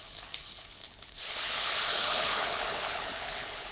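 Oil and tempering spices sizzling in a stainless steel pan; about one and a half seconds in, horse gram cooking water is poured into the hot oil and sets off a sudden loud hiss of steam that slowly dies down.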